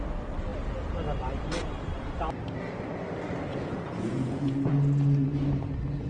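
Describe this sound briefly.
Road traffic and car noise in slow, dense city traffic, with voices mixed in.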